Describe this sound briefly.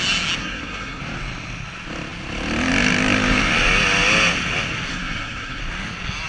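Motocross bike engine revving hard and backing off over and over as it is ridden around a dirt track, heard from a helmet camera with wind noise on the microphone.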